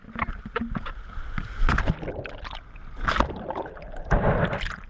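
Shallow beach surf splashing and churning around a camera that dips in and out of the water, with irregular sharp splashes and a muffled underwater rush while it is submerged.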